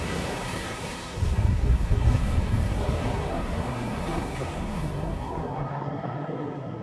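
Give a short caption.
Wind and sea water rushing past a maxi 72 racing yacht under sail.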